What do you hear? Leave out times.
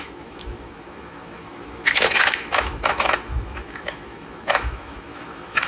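Computer keyboard typing in two quick bursts of keystrokes.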